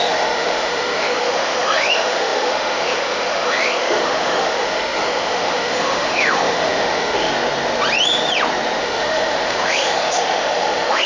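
Steady blowing of a hot-air dryer. Short high chirps that rise and fall come through every second or two, loudest near the end.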